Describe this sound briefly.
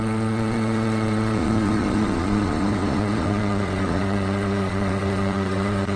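Two-stroke motorized-bicycle engine, a YD-100-type top end on a Phantom 85 bottom end, running at a steady speed.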